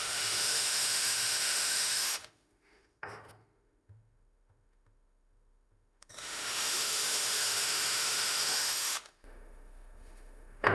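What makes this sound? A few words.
cordless drill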